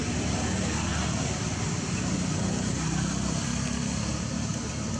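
Steady outdoor background noise: a low rumble with an even hiss over it, growing slightly louder in the middle.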